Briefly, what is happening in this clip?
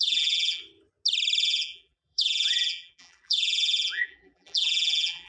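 Asian pied starling (jalak suren) singing. It starts with a varied run of chirps and whistles, including one long held whistle.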